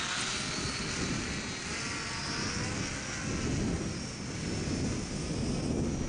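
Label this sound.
RC airplane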